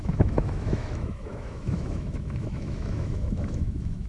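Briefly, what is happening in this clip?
Wind buffeting the microphone in a steady low rumble, with a few scattered knocks and taps.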